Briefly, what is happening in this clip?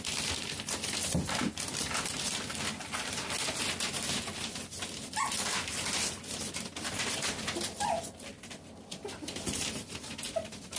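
Shetland sheepdog puppies scrambling and tussling on newspaper, the paper rustling and crinkling irregularly, with a few brief high whimpers late on.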